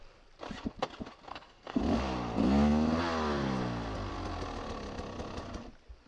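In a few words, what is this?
motorcycle engine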